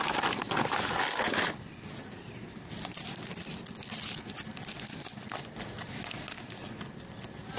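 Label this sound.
packaging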